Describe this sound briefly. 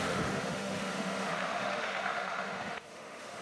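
Helicopter turbine and rotor running steadily.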